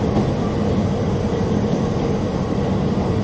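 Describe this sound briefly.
Interior running sound of a KiHa 40 diesel railcar: its N-DMF13HZI diesel engine drones steadily under way.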